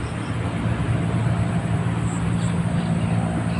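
Steady low drone of a distant motor running, with a faint high steady whine above it.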